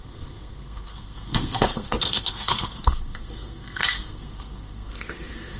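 Handling noise: a run of small clicks and scrapes as a small power-supply circuit board and its wires are picked up and turned over on a silicone work mat, with one sharper click about three and a half seconds in.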